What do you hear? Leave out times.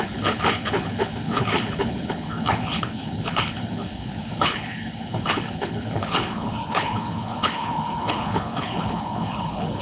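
A kitchen knife chopping fresh coriander on a wooden cutting board.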